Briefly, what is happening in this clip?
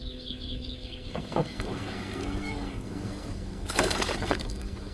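A hooked fish splashing and thrashing at the surface beside a boat as it is reeled in and lifted out on a spinning rod.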